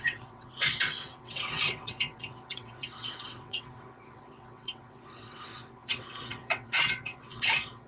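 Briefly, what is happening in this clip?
Light metallic clicks, taps and scrapes of a steel rule and combination square being set and slid against rectangular steel tubing while an angled cut line is marked on it.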